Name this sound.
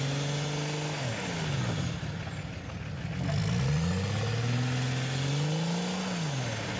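diesel engine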